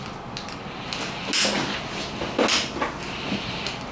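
Two sharp plastic clunks about a second apart, with a few faint clicks, from handling a Tesvor R5 cordless wet floor scrubber. No motor is heard running: the machine won't start.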